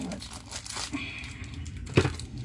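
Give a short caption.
Small plastic LEGO pieces clicking and rattling on a table as they are picked through by hand.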